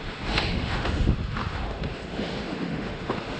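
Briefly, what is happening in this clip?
Mountain bike ridden fast down a dirt flow trail: wind buffeting the microphone over the rush of tyres on dirt, the noise swelling and dropping with speed, with scattered knocks and rattles from the bike over bumps.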